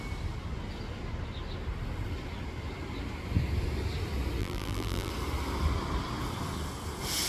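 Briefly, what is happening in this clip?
Transit bus driving slowly past through city traffic, its engine rumbling steadily.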